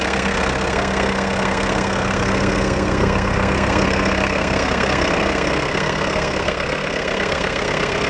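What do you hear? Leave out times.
Perkins four-cylinder diesel engine of a 2004 Mustang 2109 skid steer running steadily as the machine drives and raises its bucket.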